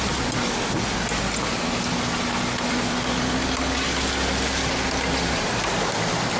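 Jeep engine running steadily at a slow off-road crawl, heard from inside the cab; its steady note drops away about five and a half seconds in. Scattered sharp ticks are heard throughout.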